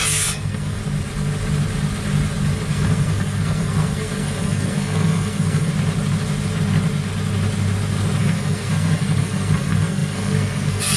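Electric bench rock saw's motor running with a steady low hum while its wet circular blade cuts into a stone, a faint grinding over the hum.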